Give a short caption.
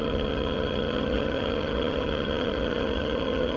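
Onboard sound of an Elfin Crusader Formula Vee's 1200cc air-cooled Volkswagen flat-four running hard at race pace.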